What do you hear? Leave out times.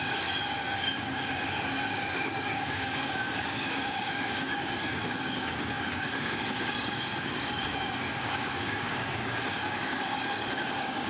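Double-stack intermodal well cars rolling past close by: a steady rumble and rattle of steel wheels on the rail, with a continuous high-pitched wheel squeal ringing over it.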